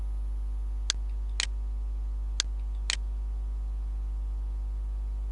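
Computer mouse clicks: five short, sharp clicks, two pairs half a second apart and then a fifth near the end, over a steady low electrical hum.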